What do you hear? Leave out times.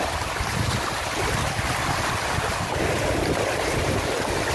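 Small waves breaking and washing up over a shallow, muddy shore in a steady hiss of surf, with wind buffeting the microphone.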